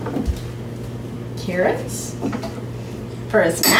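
Soft voice sounds, then a sharp clink of a spoon against a dish near the end, over a faint steady hum.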